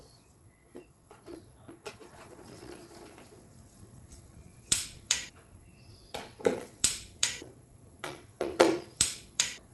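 T30 Torx screwdriver tightening the screws of a motorcycle's airbox cover to 3 Nm. Faint ticks and scraping at first, then a run of about a dozen sharp clicks in the second half, roughly half a second apart.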